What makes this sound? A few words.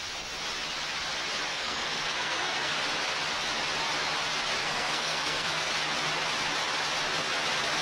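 waterfall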